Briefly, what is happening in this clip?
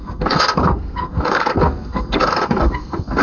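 Socket ratchet wrench clicking as it backs a half-inch nut off a bolt on a Craftsman T240 mower deck.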